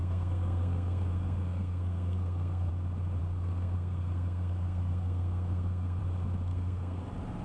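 Steady low drone inside the cab of a 1995 Dodge Ram pickup as its Cummins 5.9-litre inline-six turbodiesel cruises at highway speed. The drone dips slightly and shifts about seven seconds in.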